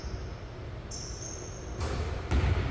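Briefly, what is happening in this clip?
Basketball bouncing and thudding on a hardwood gym floor at an irregular pace, each thud echoing through the large hall. Short high sneaker squeaks come in between.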